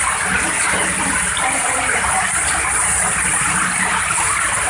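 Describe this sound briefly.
Steady splashing hiss of many fine water jets from perforated pipe sprinklers falling onto the water of concrete hatchery tanks. The showering runs all day to keep the fry alive.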